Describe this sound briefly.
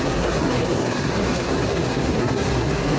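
Three-rail O-gauge toy train running past close by: a steady noise of the wheels rolling on the metal track and the motor running, growing fuller in the low end as the cars arrive.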